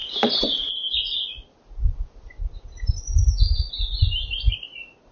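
Small birds chirping in short, jittery high-pitched phrases, in two bouts with a short gap between. Dull low thumps sound underneath the second bout.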